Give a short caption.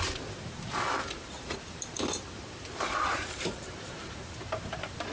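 Hard plastic scale Jeep body being handled and pressed onto an RC crawler chassis: light plastic rustling and clicks.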